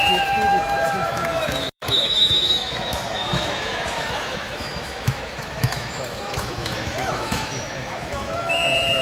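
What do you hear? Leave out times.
Voices chattering in a large gym.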